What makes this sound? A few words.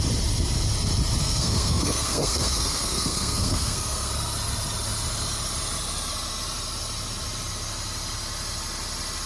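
truck engine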